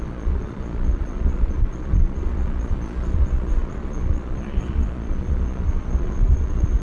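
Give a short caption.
A steady high-pitched insect trill, like a cricket's, carrying on without a break over a low rumble.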